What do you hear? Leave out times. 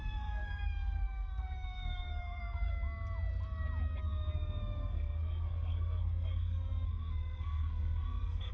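Sirens on a 2002 Pierce Lance rescue truck running to a call. One siren tone rises briefly.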